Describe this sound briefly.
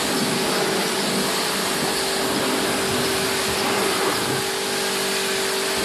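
Pressure washer running with a steady motor hum and the loud hiss of its water jet.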